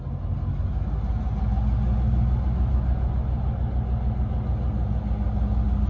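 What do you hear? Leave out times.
Two EMD MP15 diesel switcher locomotives approaching with their 12-cylinder two-stroke engines running, a low, steady drone.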